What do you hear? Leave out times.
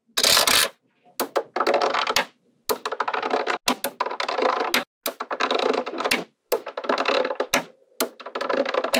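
Small neodymium magnetic balls clicking as they snap onto a slab of magnet balls, in fast runs of sharp clicks with short pauses between.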